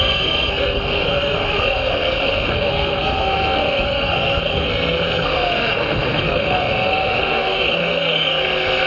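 RC scale Liebherr 944 Litronic excavator's hydraulic pump whining over a steady low rumble, its pitch shifting up and down as the boom, arm, bucket and swing move under load.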